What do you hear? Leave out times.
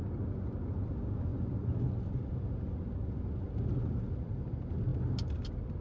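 Alfa Romeo car on the move: a steady low rumble of engine and road noise.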